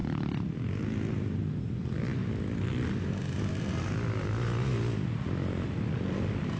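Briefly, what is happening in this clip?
Motocross dirt bikes racing on the track, engines running hard with revs rising and falling.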